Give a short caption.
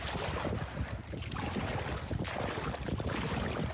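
Wind buffeting the microphone over choppy lake water.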